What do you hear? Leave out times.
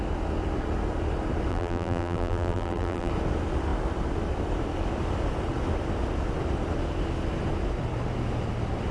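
Royal Enfield Interceptor 650's parallel-twin engine running at a steady cruise through Scorpion aftermarket exhausts, with a slowly drifting engine note over heavy wind rush on a helmet-mounted microphone.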